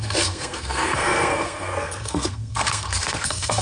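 A thick cardboard board book being handled and its page turned: rustling and rubbing of the stiff pages, then several sharp clicks and taps in the second half as the page comes over and is pressed flat.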